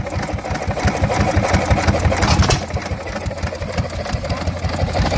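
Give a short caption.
Antique hit-and-miss stationary engines running.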